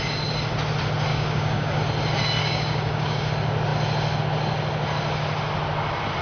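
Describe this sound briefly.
Container freight train rolling past on a curve, its wheels squealing over the steady drone of a diesel locomotive engine.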